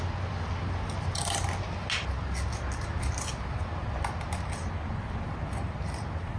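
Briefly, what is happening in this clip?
Light scratching and small clicks as old gasket remnants are picked and scraped by hand off a corroded engine coolant flange.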